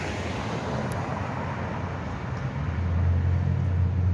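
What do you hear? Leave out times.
City street traffic.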